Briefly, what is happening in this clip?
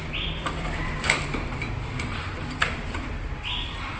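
Canaries in a wire cage: two short, faint chirps and scattered sharp ticks as the birds hop on the perches and cage wire.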